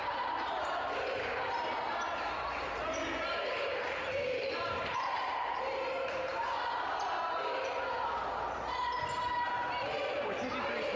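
Basketball game noise in a gymnasium: spectators' voices and shouts mixed together and echoing, with a basketball bouncing on the hardwood court.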